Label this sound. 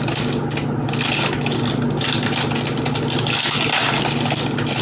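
chip packet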